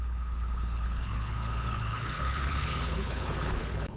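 Four-wheel drive's engine running while driving, heard from inside the cab: a steady low drone with a faint whine over it. It cuts off abruptly near the end.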